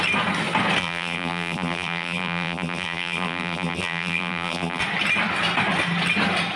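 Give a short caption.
Bolt-making machine running, its motor humming steadily under frequent metallic clanks from its forming strokes.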